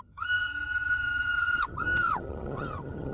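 A young woman screaming during a rope jump: a short shriek, then one long high scream held about a second and a half, another short shriek, and fainter cries near the end, over wind rushing on the microphone.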